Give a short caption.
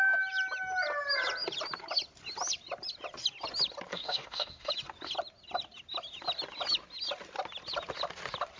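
Agitated broody hen clucking over her nest while her newly hatched chicks peep in a rapid stream.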